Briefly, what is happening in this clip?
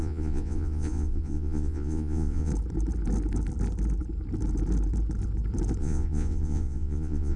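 Bicycle tyres rolling over a gravel trail: a steady low rumble with a constant patter of small crackles and rattles.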